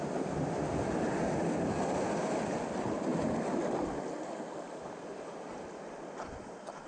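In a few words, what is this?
waves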